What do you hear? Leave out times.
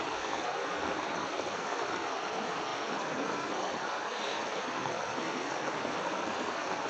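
Shallow, stony river rushing over rocks and around boulders: a steady, even rush of water that does not change.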